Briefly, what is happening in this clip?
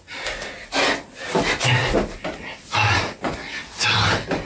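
A man breathing hard from exertion during burpees with push-ups.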